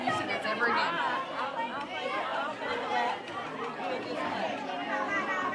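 Indistinct overlapping chatter of several young voices in a large room.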